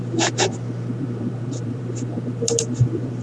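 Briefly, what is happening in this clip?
Irregular sharp clicks of a computer mouse and keyboard, scattered with gaps, some coming in quick pairs, over a faint steady low hum.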